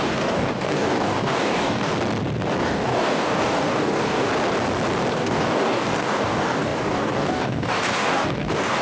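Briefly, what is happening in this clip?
Freefall airflow rushing over a helmet-mounted camera's microphone.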